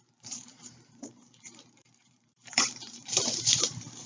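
Plastic bag rustling and crinkling as a rolled canvas is slid out of it. It is faint and sparse at first, then comes in louder, busier bursts over the last two seconds.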